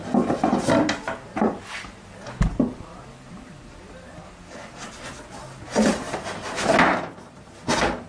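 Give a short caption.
A thin wooden back panel knocking and thunking against a walnut cabinet case as it is pushed and tapped into place by hand.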